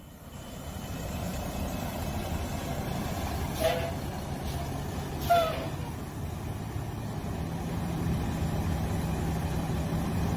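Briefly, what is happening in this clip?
CAT CT660 dump truck's 12.5-litre Caterpillar CT13 inline-six diesel running with the PTO engaged while the dump body lifts.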